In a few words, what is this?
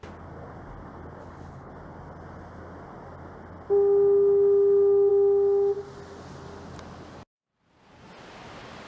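horn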